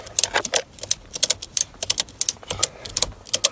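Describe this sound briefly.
Ratchet tie-down strap being cranked tight.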